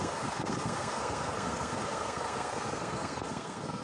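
Steady outdoor ambience from field footage: an even hiss with a low rumble underneath and a faint steady hum, with a few faint high chirps and small ticks.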